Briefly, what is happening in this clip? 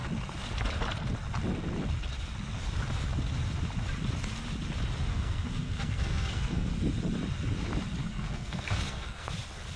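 Wind buffeting the microphone: a loud, uneven low rumble that gusts up and down, with scattered crackles.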